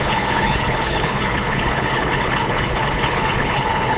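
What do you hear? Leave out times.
Car engine and tyre noise, steady and even, from a car being driven along.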